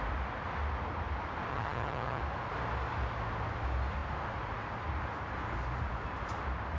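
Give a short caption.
Steady highway traffic noise: a continuous rush of passing cars and trucks with a low rumble underneath.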